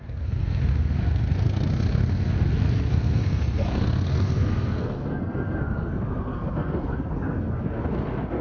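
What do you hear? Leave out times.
Several police and fire-truck sirens wailing at once, their pitches rising and falling and overlapping.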